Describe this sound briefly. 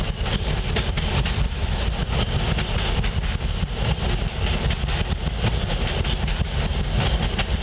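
New York subway trains on elevated track: an R160 F train pulling out and a track geometry car rolling past, a steady loud rumble and clatter of steel wheels on the rails.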